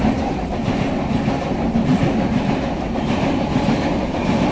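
Passenger train coaches rushing past close by at speed, a steady rumble with the wheels clattering over the rail joints.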